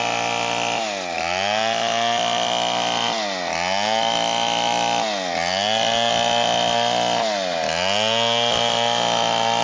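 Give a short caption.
Shinsaw chainsaw running at high revs while ripping lengthwise through a large acacia log.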